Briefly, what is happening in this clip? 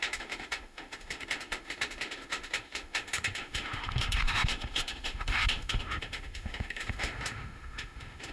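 Fishing reel clicking irregularly as a hooked albacore tuna is fought at the boat's side.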